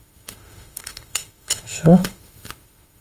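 Scattered small sharp clicks and taps from handling the plastic case of a COB LED carabiner light while the LED board with its wires is fitted back into it.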